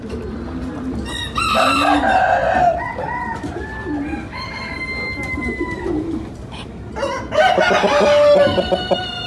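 Chickens crowing and clucking: a call about two seconds in, a long held call around the middle, then a rapid run of loud clucks over the last two seconds.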